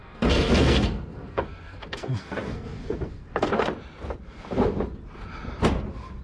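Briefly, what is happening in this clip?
Scrap metal clanking and banging: a long run of irregular metal crashes, clatters and thuds, with a low rumble underneath.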